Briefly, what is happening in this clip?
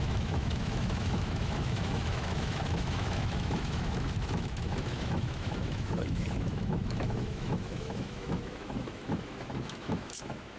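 Heavy rain beating on a car's roof and windshield, heard from inside the car.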